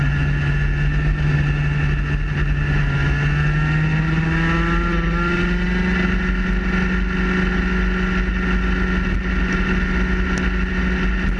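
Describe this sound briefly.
Racing kart's two-stroke engine at full throttle, heard close up on board.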